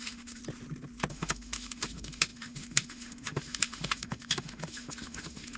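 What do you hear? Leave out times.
Hands working on a motorcycle engine's wiring and intake parts.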